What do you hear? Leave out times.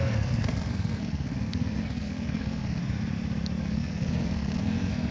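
Off-road motorcycle engine running steadily, with a few faint ticks.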